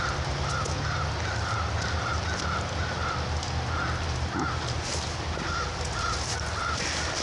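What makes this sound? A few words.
dog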